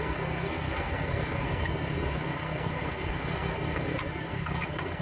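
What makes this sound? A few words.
tire iron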